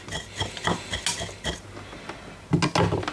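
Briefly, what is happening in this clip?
Scattered light clicks and taps of hand tools and a circuit board being handled on a workbench, some with a faint metallic ring.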